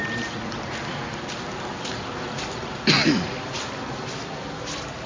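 Footsteps on wet gravel with a steady outdoor background hiss, and one short, louder sound about two and a half seconds in that falls in pitch.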